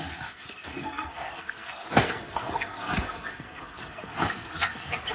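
A flock of free-range chickens clucking as they crowd around. A few sharp knocks cut in, the loudest about one and a half seconds in.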